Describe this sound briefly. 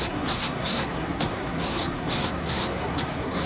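Marker pen writing: a run of short, scratchy strokes of the felt tip as digits and commas are drawn one after another.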